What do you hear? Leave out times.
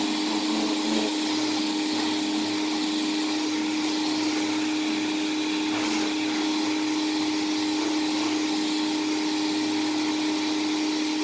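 A pressure washer running with a steady hum, and the hiss of its water jet spraying the house siding.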